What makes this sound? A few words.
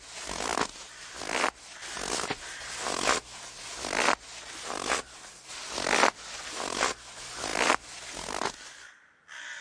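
footsteps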